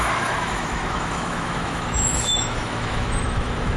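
Steady background noise, a low rumble with an even hiss over it, with a faint brief high squeal a little past two seconds in.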